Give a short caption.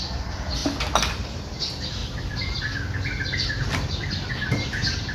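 Scattered clicks, taps and light knocks of kitchen utensils and their packaging being handled, over a low steady hum.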